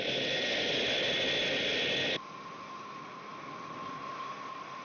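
Four-engined Boeing jet airliner on its landing approach, its jet engines running loud with a steady high whine. About two seconds in the sound drops off suddenly to a quieter steady hum with one held tone.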